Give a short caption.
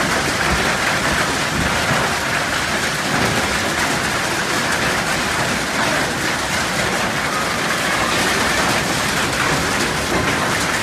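Heavy rain mixed with small hailstones pelting a concrete path and gravel, a dense, steady hiss of countless impacts.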